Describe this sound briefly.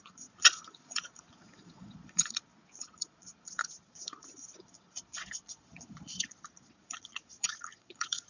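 Gum being chewed close to the microphone: a steady stream of quick, irregular clicks and smacks, with a few soft low thumps.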